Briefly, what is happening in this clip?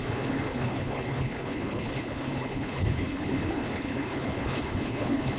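Steady, evenly pulsing high-pitched trill of a cricket over a low steady hum.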